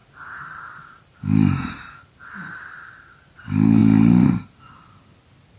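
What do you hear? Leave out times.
Snoring.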